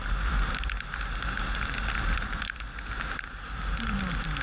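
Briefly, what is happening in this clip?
Riding a motorcycle in heavy rain: a steady low wind rumble and wet-road tyre hiss, with many quick ticks from raindrops striking the camera.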